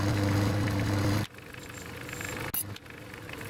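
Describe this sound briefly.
Small metal lathe running with a steady motor hum while a tailstock drill chuck drills a small brass part. It breaks off and resumes at several cuts.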